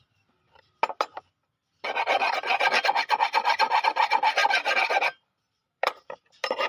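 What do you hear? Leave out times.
Angle grinder with an abrasive disc grinding a curved steel knife blade, its whine rising and falling as the disc bears on the metal.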